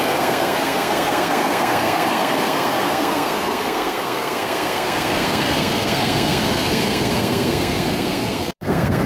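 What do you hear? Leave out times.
Small waves washing in over a flat sandy beach, a steady rushing surf.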